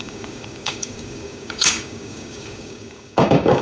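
Small hard plastic parts handled on a tabletop: a faint click about a second in and a sharper click near two seconds in. Near the end comes a short cluster of knocks as a 3D-printed motor mount is picked up and set down on the table.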